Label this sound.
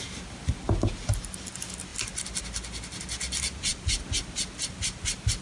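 ink blending tool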